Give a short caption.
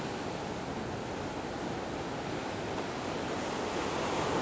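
Ocean surf breaking on a beach.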